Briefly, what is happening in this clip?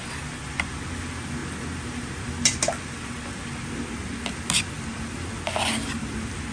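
Metal ladle stirring and skimming frothy green sương sâm leaf juice in a plastic mixing bowl, with a few sharp clicks of the ladle knocking the bowl.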